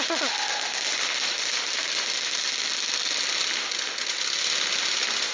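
Airsoft guns firing steadily in rapid full-auto fire, a dense continuous rattle, with a short voice call at the start.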